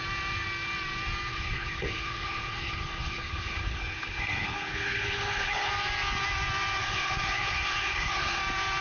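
DJI Mini drone's propellers whining steadily as it is brought in to land, the pitch dipping slightly and settling about five and a half seconds in, over a low rumble.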